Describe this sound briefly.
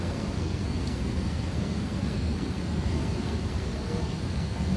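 Steady low rumbling noise, like wind buffeting the microphone.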